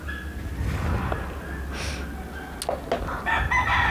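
Rooster crowing faintly, with a couple of sharp clicks from a hand-held clip-on microphone about three seconds in.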